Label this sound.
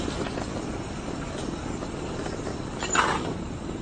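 bicycle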